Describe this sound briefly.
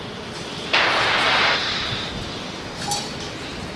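Pressure venting from a fuelled Falcon 9 rocket and the plumbing of its transporter erector, heard as two sudden hisses.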